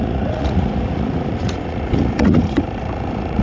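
Steady wind and water noise around a fishing kayak, with a short clatter of knocks about two and a half seconds in from handling gear and the caught fish aboard.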